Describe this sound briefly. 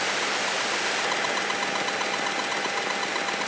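A light single-engine airplane's piston engine running steadily at low power, heard from inside the cabin.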